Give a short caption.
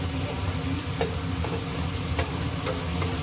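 Diced onion, garlic and yellow bell pepper sautéing in a nonstick frying pan, with a wooden spatula stirring through them and tapping the pan in scattered clicks. Under it runs a steady low hum from the kitchen exhaust fan, which the cook calls noisy.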